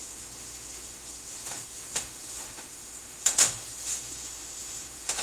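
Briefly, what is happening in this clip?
Ground beef sizzling in a skillet: a steady faint frying hiss, with a few sharp clicks and knocks of the wooden spoon against the pan.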